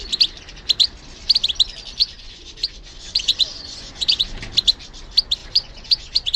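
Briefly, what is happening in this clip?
European goldfinch singing continuously: rapid runs of high, twittering chirps and trills.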